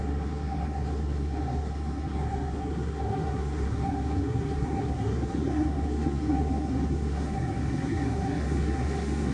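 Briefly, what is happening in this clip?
Level-crossing warning signal sounding a steady, evenly pulsing tone as a diesel-hauled passenger train approaches, its engine rumble growing steadily louder.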